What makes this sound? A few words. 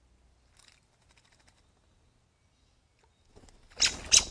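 bathing bird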